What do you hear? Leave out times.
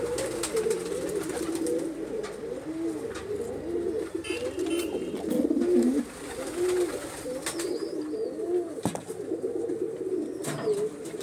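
Domestic fancy pigeons cooing on and on, several coos overlapping in a low, wavering drone. Faint higher chirps and a few short clicks come through now and then.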